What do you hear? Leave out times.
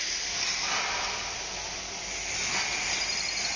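Automatic pipe drilling machine running, its electric motors and drill heads working a steel scaffolding pipe: a steady mechanical whir with short high-pitched squeals that come and go.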